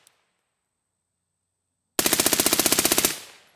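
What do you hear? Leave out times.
Suppressed 11.5-inch 5.56 AR-style rifle with a Griffin Armament DL5 suppressor firing.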